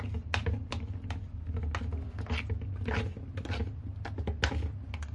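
A spoon stirring and mashing soft food in an aluminium pressure cooker, clicking and scraping against the pot in uneven strokes, about two a second.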